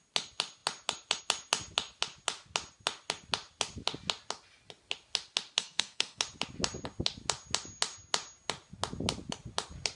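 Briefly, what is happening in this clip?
Steel claw hammer tapping a plaster of Paris mould on concrete, chipping it apart.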